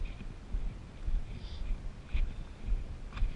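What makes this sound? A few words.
footsteps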